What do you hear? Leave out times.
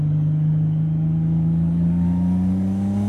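1998 Toyota Supra's turbocharged 2JZ-GTE inline-six, heard from inside the cabin while driving.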